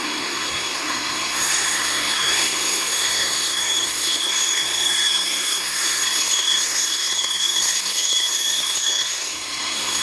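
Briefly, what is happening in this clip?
Portable benchtop table saw running and ripping a strip of vinyl J-channel lengthwise, with a steady high-pitched whine over the noise of the blade cutting the plastic.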